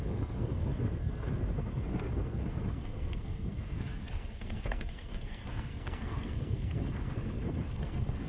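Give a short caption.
Mountain bike rolling fast down a dirt singletrack: steady tyre rumble with scattered small clicks and rattles from stones and the bike, under heavy wind buffeting on the microphone.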